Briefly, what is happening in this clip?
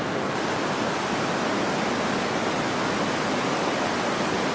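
A river rushing steadily, an even unbroken wash of water noise.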